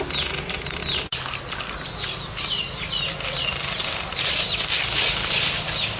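Chickens peeping in many short, high, repeated calls, over a steady low hum. Metal tongs click and scrape against a pot as boiled meat and lemongrass are lifted, with a rustling stretch about four and a half seconds in.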